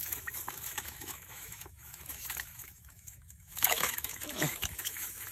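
Twigs, branches and grass rustling and crackling as they are brushed and handled, over a low rumble of wind and handling on the microphone, with a short louder noise about four seconds in.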